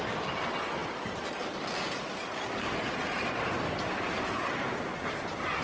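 Demolition excavator's hydraulic crusher jaws biting into a reinforced concrete wall: the machine runs steadily while the concrete crunches and cracks, with short sharp cracks here and there.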